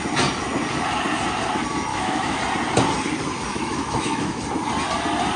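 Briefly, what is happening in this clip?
Rotary milking parlour running: the turning platform and milking equipment make a steady mechanical rumble, with a handheld rotating teat-cleaning brush working. A few sharp metallic clanks come through, about four in all.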